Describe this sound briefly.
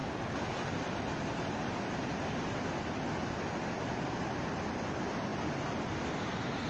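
Floodwater released through a dam's open gates, rushing and churning below the spillway in a loud, steady roar of water.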